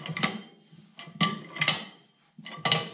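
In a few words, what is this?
ratchet wrench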